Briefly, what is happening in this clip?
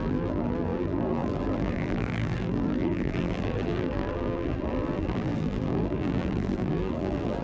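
A pack of motocross bikes racing round the track, several engines revving up and falling back over each other.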